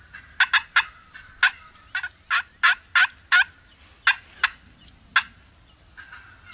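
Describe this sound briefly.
Wild turkey hen cutting.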